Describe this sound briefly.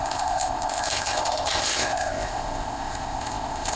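Foil trading-card pack crinkling and tearing open in the hands.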